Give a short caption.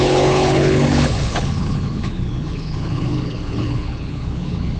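Formula offroad buggy's engine revving hard in about half a dozen separate bursts, the pitch climbing and falling with each, while its wheels spin in loose dirt on a steep climb. A high whine rises and falls along with the revs.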